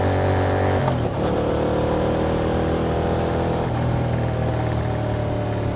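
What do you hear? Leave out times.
2021 Yamaha MT-07's 689 cc parallel-twin engine through its stock exhaust, pulling under acceleration with rising pitch.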